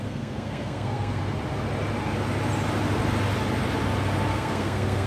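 Class 43 HST power car's diesel engine running with a steady low drone, growing louder through the first half as the train nears.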